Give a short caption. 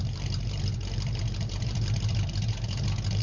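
Carbureted 1984 Ford Mustang 5.0L V8, breathing through headers, an H-pipe and a Flowmaster Flow FX cat-back exhaust, idling steadily just after a cold start.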